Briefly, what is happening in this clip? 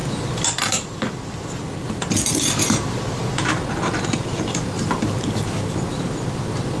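Small metal clicks and clinks of a spanner working a camera's shutter retainer ring loose.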